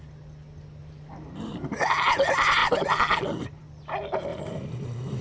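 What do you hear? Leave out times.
Pit bull-type dog making strange raspy vocal noises in three bursts.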